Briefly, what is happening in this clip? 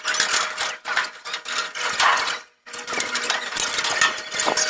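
White painted sheet-metal cabinet panels being handled and fitted together by hand: scattered light clicks, taps and scraping as the parts knock and slide against each other.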